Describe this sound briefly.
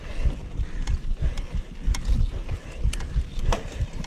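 Mountain bike ridden over a rough forest trail: tyres rumbling and thudding over bumps, with sharp rattles and clicks from the bike throughout.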